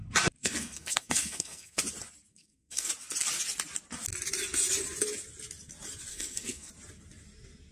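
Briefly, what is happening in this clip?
Intermittent rustling and scraping handling noises in irregular bursts, with scattered sharp clicks.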